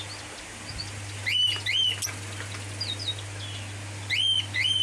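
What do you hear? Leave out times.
Lovebirds giving short, sharp chirps in small groups: one.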